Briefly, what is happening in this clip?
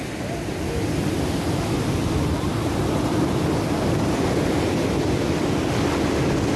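Ocean surf rushing onto the beach, swelling and easing, with wind buffeting the microphone.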